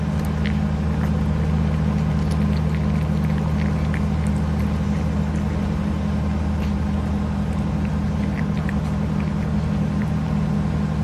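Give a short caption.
A loud, steady low mechanical drone, with faint scattered clicks of a cat chewing food from a metal dish.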